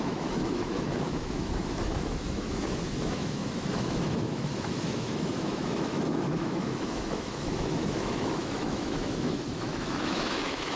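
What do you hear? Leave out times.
Wind rushing over the microphone of a camera carried downhill, mixed with the scrape of a snowboard and skis over packed snow. The rushing noise is steady, with a few swells of harsher hiss as the rider turns.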